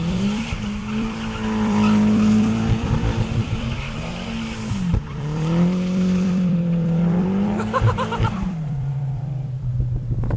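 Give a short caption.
Nissan drift car's engine held at high revs while its rear tyres spin and squeal through a smoky drift.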